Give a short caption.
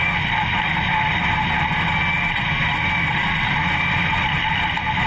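Dirt late model race car's V8 engine running hard at speed, heard from inside the cockpit as a loud, steady drone.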